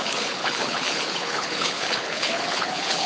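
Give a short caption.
Heavy rain and rushing floodwater, with splashing and sloshing through ankle-deep water on a flooded street.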